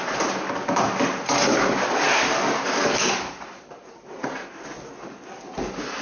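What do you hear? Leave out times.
Cardboard box and plastic-wrapped packing being scraped and rustled in uneven bursts as a vacuum cleaner's pulp packing insert is slid out of its box.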